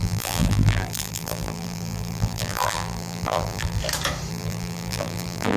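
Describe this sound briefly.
Irregular metallic clinks and knocks of a spark plug socket, extension bar and hand tools being worked in the plug holes of a K6A three-cylinder engine.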